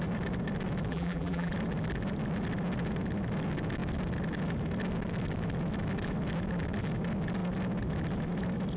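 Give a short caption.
Loud, steady rush of wind buffeting the microphone mixed with the rolling rumble of a Class 5 land yacht's wheels on hard dry lake bed as it sails at speed, with a steady low drone underneath.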